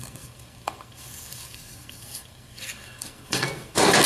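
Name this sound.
marker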